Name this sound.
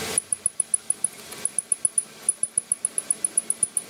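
fuel priming pump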